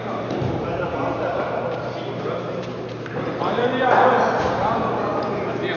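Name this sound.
cricket bat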